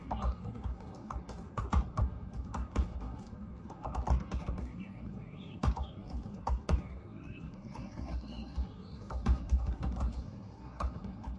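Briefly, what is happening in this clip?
Typing on a Mac laptop keyboard: irregular runs of key clicks with short pauses. Birds chirp faintly in the background now and then.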